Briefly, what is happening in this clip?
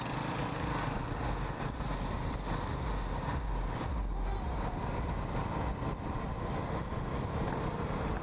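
Vehicle engine running with road and wind noise, heard from a moving vehicle. The noise is loud and steady.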